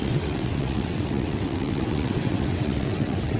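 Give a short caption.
Whitewater rapids of a fast mountain river rushing over boulders: a steady, loud roar of water that does not let up.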